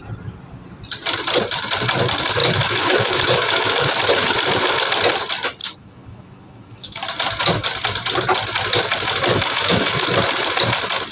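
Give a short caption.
Industrial lockstitch sewing machine stitching fabric.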